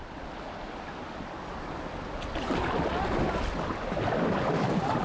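Shallow river water rippling and gurgling over rocks and lapping against a kayak's hull. It gets louder from about halfway through.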